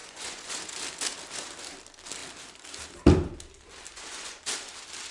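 Tissue paper and a large bundle of clothes rustling and crinkling as they are handled, with one loud thump about three seconds in.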